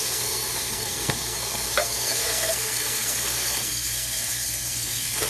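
Kitchen tap running a thin stream into a plastic tub of water in a stainless steel sink, a steady splashing hiss, with a few light knocks.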